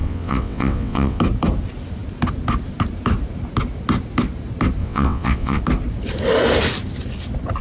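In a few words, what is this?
colored pencil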